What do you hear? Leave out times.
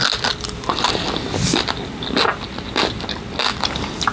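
A person chewing roasted pig head (lechon), a run of sharp, irregular crisp crunches and mouth clicks.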